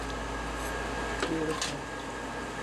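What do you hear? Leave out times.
Steady hum of commercial kitchen equipment, with a few light clinks and scrapes of a metal basting spoon in an enamel roasting pan.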